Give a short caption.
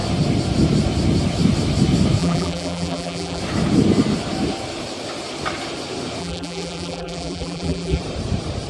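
Nankai 7100-series electric commuter train standing at a station platform.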